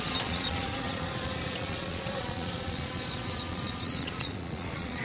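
P18 Pro quadcopter drone's brushless motors giving a steady buzzing hum in flight, its pitch wavering slightly.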